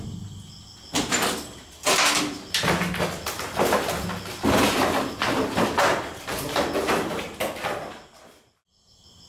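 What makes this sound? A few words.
clatter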